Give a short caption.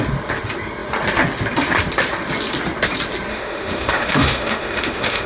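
A kitten playing with toys: scattered short knocks and rattles.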